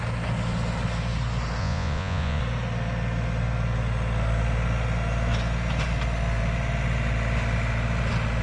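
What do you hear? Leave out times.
John Deere 3720 compact tractor's diesel engine running steadily as it plows snow, an even low drone.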